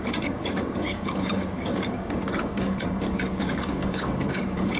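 A person chewing and biting into fried chicken wings: many small, irregular crunches and mouth clicks.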